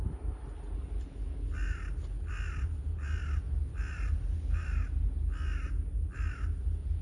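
A crow cawing seven times in an even series, about one harsh caw every three-quarters of a second, starting about one and a half seconds in, over a steady low rumble.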